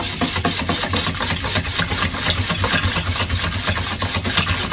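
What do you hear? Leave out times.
Wire whisk beating a thin flour-and-tapioca kutsinta batter in a bowl: rapid, continuous scraping strokes with a few short pauses, as the batter is worked smooth and free of lumps.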